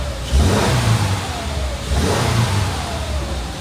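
Subaru Forester 2.5-litre flat-four engine blipped twice from idle in Park, heard from inside the cabin; each rev jumps up suddenly and falls back to idle over about a second and a half.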